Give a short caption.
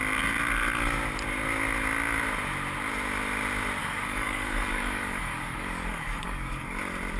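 Enduro dirt bike engine heard on board, its pitch rising and falling over and over as the throttle opens and closes and the gears change over a rough dirt track, louder in several stretches of hard acceleration.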